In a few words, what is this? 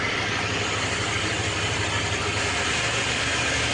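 scooter engine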